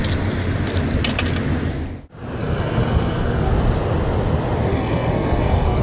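Steady outdoor noise with a constant high insect drone, and a few sharp clicks in the first second and a half. The sound drops out briefly a little over two seconds in, at a cut in the recording.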